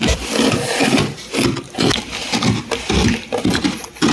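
Toy horse figures being moved quickly across sand, with irregular soft thumps and scraping.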